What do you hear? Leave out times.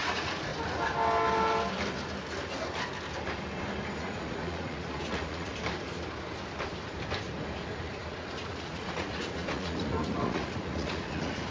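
Freight train passing over a level crossing.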